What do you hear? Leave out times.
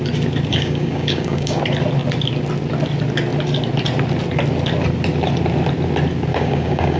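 Close-up gum chewing: irregular wet clicks and smacks over a steady low hum.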